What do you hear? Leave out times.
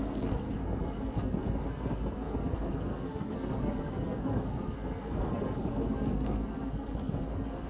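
Steady road noise from a moving ride: wind rumbling on the microphone over a steady low hum that holds one pitch throughout.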